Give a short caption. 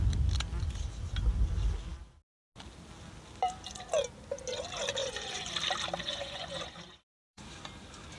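Camp cooking sounds: water being poured and sloshed, with scattered clicks and handling of kit.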